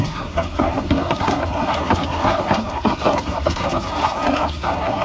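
Water in a plastic drum being stirred hard with a PVC pipe, churning and sloshing steadily with many short sharp splashes, as hydroponic fertiliser B stock dissolves in it.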